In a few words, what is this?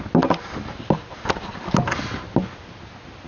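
clicking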